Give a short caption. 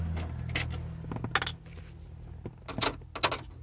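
Scattered clicks, taps and rattles of hands working on plastic dashboard trim and metal radio-release keys, with a keyring jangling.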